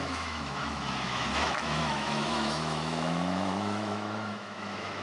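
Diesel Škoda Fabia rally car's engine pulling hard under acceleration. Its pitch climbs steadily through the middle, then drops about four and a half seconds in.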